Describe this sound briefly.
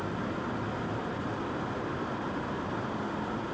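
Steady road noise of a car driving at a constant speed, heard from inside the cabin: a continuous rumble and hiss of tyres and engine with no changes.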